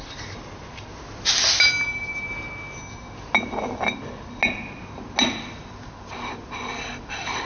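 Machined steel rings of a CNC lathe's milling-spindle coupling being slid and set together by hand. A scraping rub comes about a second in, then several light metal clinks that each ring on briefly. The freshly ground contact faces slide smoothly, with no stiction.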